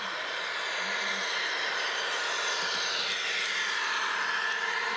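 H0-scale model train running on the layout's track, its running noise growing steadily louder as it approaches, with a whine that falls in pitch during the second half.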